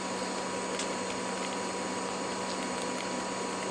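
Steady workbench hum and hiss, with a low tone and a higher tone held throughout, and one faint tick about a second in.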